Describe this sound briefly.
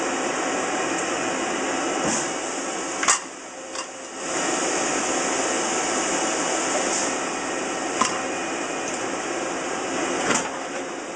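Miyano ANC-45S CNC lathe running a machining cycle.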